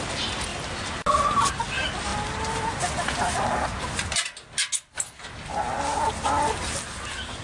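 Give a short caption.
Chickens clucking in a coop.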